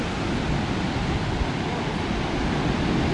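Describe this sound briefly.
Atlantic surf breaking on a black volcanic-sand beach.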